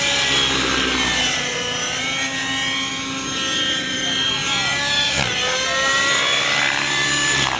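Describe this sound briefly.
Radio-controlled model helicopter flying aerobatics. Its motor and rotor whine rises and falls in pitch as it climbs, dives and turns.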